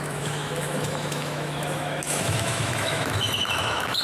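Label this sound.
table tennis ball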